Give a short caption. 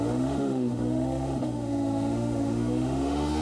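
Motorcycle engine revving hard under load, its pitch rising and falling again and again as the bike is worked across loose rock and mud.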